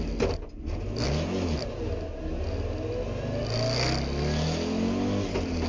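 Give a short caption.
Audi Sport Quattro S1's turbocharged five-cylinder engine heard from inside the cabin, revving up and down repeatedly as the car is driven hard through the stage.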